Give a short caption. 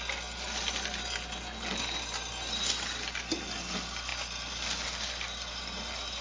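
Bolt feeder with a reciprocating ram elevator running: steel bolts clink and rattle continuously against the steel hopper and ram plates, over a steady low hum from the drive.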